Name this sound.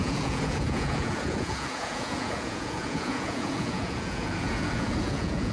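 train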